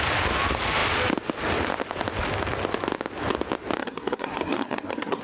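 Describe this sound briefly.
Aerial fireworks display: a continuous barrage of shells booming and crackling.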